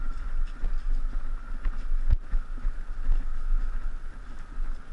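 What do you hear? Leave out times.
Mountain bike riding a dirt single-track, heard from a camera on the bike: steady wind noise on the microphone and rolling noise, with scattered clicks and rattles from bumps in the trail.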